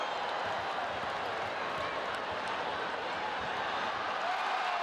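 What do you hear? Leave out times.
Arena crowd cheering in three loud surges, with quieter stretches between in which a basketball bounces on the court.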